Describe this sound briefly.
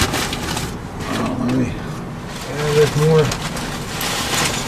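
Bubble wrap and paper packing rustling and crinkling in several short bursts as items are lifted out of a cardboard box, with a few low murmurs between them.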